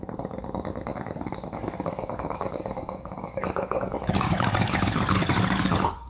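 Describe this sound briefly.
Water bubbling in a glass bong as smoke is pulled through it.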